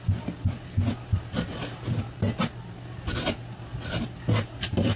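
Kitchen knife scraping and tapping on a wooden chopping board while cutting squid, in irregular strokes, with one louder knock about two and a half seconds in.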